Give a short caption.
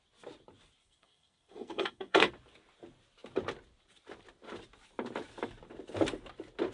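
Green bamboo poles knocking and scraping against each other as crosspieces are fitted into a bamboo chair frame.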